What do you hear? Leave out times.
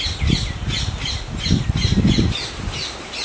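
A ladle stirring through thick pork gravy in a cooking pot.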